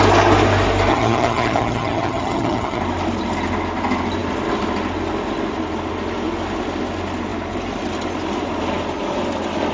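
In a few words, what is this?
truck engine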